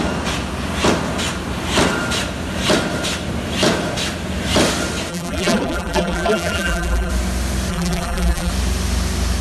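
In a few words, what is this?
pile hammer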